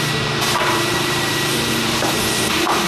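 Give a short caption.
Steady mechanical whooshing noise of workshop machinery.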